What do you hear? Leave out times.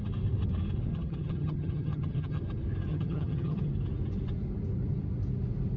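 Diesel freight locomotives running close by.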